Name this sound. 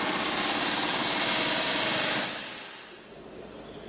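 rivet gun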